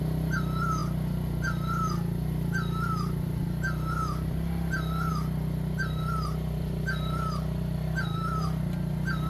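A small engine running steadily at low revs, with a short high squeaky chirp repeating at an even pace, roughly once a second.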